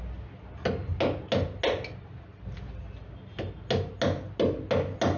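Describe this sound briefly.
A pipe wrench used as a hammer, striking at a drilled hole in a wall. A few scattered knocks come first.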